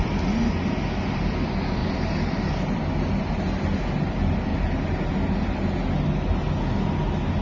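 Steady low drone of a vessel's engine under way, with a constant rush of wind and water.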